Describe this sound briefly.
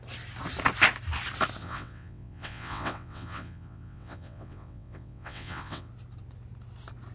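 A hardcover book being handled and its paper pages turned.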